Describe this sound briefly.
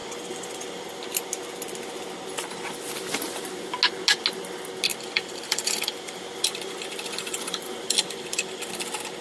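Ratcheting wrench clicking in quick runs as pulley bolts are run down on a Mercedes M119 V8's accessory drive, with light metal clinks of bolts and pulleys being handled.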